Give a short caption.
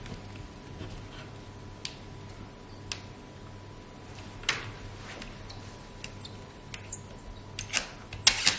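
Bolts squeaking and clicking as they are turned with an Allen wrench in the wood and plexiglass layers of a mechanical iris kit.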